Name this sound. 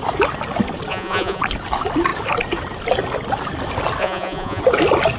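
water splashing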